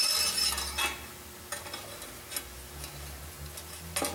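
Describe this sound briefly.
Small metal parts of a Coleman stove's steel fuel tank and pump fittings clicking and clinking as they are handled and fitted together, a few separate sharp knocks.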